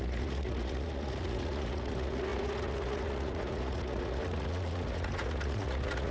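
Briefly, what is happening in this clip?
Kaabo Wolf Warrior GT Pro electric scooter riding along a road: loud rumble and wind on the microphone, with the hub motor's whine rising slowly in pitch as the scooter gathers speed.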